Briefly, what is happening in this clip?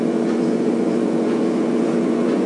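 A steady low hum of several held tones, with a few faint light ticks of a marker writing on a whiteboard.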